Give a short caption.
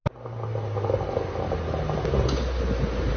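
Ford Mustang idling through an aftermarket valved exhaust with the valves closed (quiet mode), a low steady rumble.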